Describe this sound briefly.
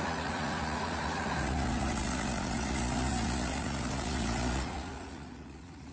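Mahindra 475 DI tractor's four-cylinder diesel engine working hard under heavy load as it tries to haul a stuck, fully loaded trolley.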